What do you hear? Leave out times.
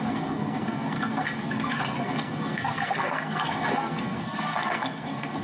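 Water splashing and sloshing as hands move in a small garden pond, with scattered small splashes.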